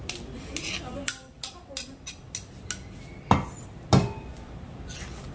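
Dishes and cutlery clinking and knocking: a run of light clinks, then two louder knocks about three and a half seconds in.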